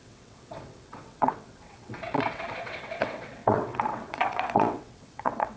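Backgammon dice rattled in a dice cup, then thrown onto the board, clattering and clicking as they tumble and settle. A few lighter clicks follow.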